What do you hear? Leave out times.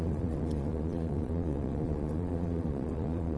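Cabin noise of an Airbus A319 in flight, heard from a window seat over the wing: a steady low rumble of jet engines and airflow.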